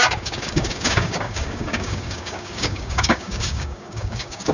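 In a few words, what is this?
flooring installation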